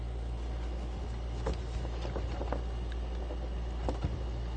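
A few light clicks and taps from handling an oscilloscope probe and its BNC connector and the scope's front-panel controls, two of them close together near the end, over a steady low hum.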